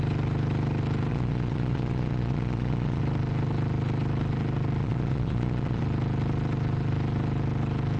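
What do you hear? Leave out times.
Vintage single-cylinder motorcycle engine running steadily under way, loud and close.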